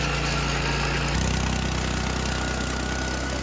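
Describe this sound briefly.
Small petrol power-weeder engines running under load as their tines churn soil, heard in a string of short clips, so the engine note jumps in pitch several times.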